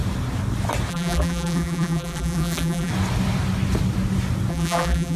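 Scissors snipping thick chenille blanket yarn: a few faint, irregularly spaced clicks of the blades, then a brief soft rustle near the end.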